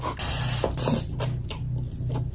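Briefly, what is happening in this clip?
A person quietly chewing a mouthful of instant stir-fried cup noodles, with a run of small, crunchy clicks.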